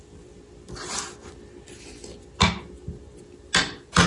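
Three sharp taps, one on its own and then two close together, the last the loudest, after a faint rustle.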